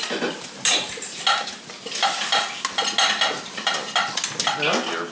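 Plates and cutlery clinking and rattling in irregular short clinks and scrapes, as a dog licks the plates in an open dishwasher rack.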